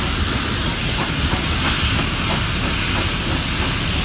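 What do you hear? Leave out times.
Steam-hauled passenger train running along the line, heard from an open carriage window: a steady rushing hiss over the low rumble of the wheels on the rails.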